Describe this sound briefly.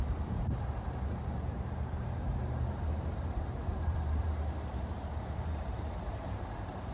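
A vehicle engine idling with a steady low hum.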